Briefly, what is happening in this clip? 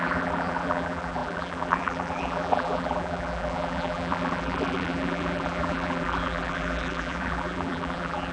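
Small outboard motor on a boat running steadily in the distance, with birds chirping.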